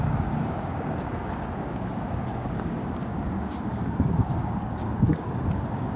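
Footsteps of a person walking on pavement, about two steps a second, over a steady background noise, with a couple of heavier bumps near the end.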